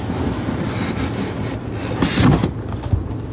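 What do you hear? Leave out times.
Cardboard doll box being opened by hand: soft rubbing of cardboard.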